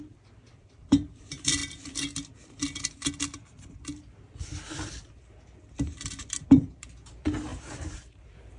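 Strips of lemon zest dropped by hand into an empty glass jar: soft taps and rustles against the glass, with a sharper knock about two-thirds in.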